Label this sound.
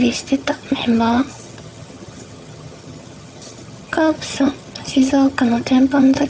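woman speaking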